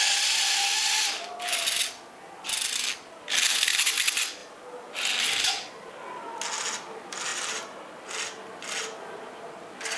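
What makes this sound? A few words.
toy motor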